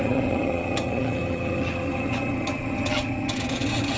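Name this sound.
table motor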